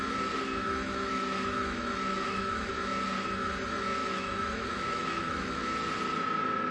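Dark ambient soundtrack drone: a loud, steady, dense hum with a held high tone over low sustained tones, with no beat.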